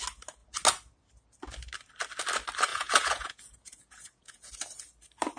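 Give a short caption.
Small cardboard box being handled and opened by hand: scattered sharp clicks and taps.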